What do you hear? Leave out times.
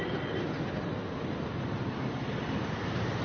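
Steady, loud roar of road traffic, with a bus passing close by.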